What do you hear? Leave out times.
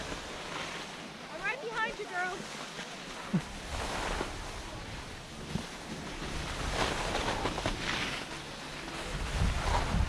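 Skis swishing and scraping through soft, lumpy mogul snow, with wind buffeting the microphone in a low rumble that rises and falls.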